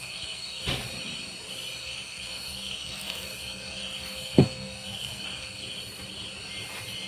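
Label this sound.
insects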